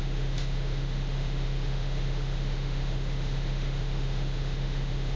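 Stock exhaust of a nearly new 2015 Infiniti Q70 with the 3.7-litre V6, idling steadily with an even, deep drone.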